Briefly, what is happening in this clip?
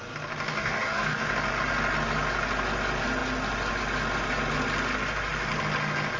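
Milling machine running, its spiral end mill cutting into an aluminum round bar held in a vise, with a steady motor hum under the cutting noise.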